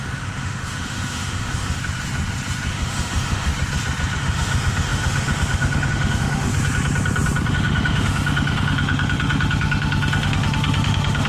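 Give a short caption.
Single-cylinder diesel engine of a Kubota two-wheel walking tractor running steadily with a fast, regular beat, hauling a loaded trailer.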